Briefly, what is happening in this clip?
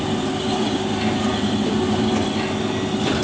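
COSEN C-260NC horizontal band saw running: a steady motor hum.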